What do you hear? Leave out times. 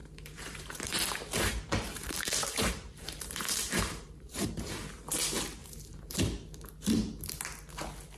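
Slime being squeezed, stretched and folded by hand.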